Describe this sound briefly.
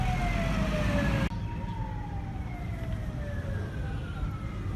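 Police vehicle siren wailing, its pitch sweeping slowly up and down over a steady low rumble.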